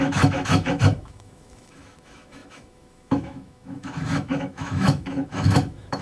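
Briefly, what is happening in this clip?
Spokeshave shaving a wooden chair rail in rapid short scraping strokes, levelling a high spot left by a badly aligned earlier repair.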